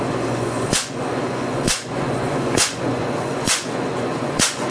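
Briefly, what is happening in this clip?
Marx generator firing over and over, its spark snapping across a 7-inch electrode gap through salt-water mist.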